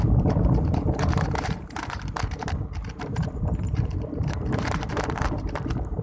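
Bicycle rattling while riding: irregular metallic clinks and clatters, over a low rumble of wind on the microphone.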